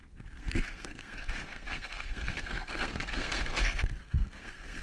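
A sled sliding over crusty snow: a steady scraping hiss, broken by irregular thumps as it bumps along, with a heavier thump near the end.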